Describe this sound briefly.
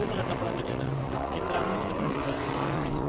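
A Mitsubishi Lancer Evolution X rally car's engine at speed on a gravel stage.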